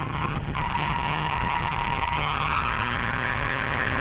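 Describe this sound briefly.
BMW E36 328i drifting.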